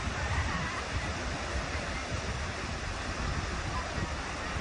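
Ocean surf rushing steadily in the shallows, with wind rumbling on the microphone.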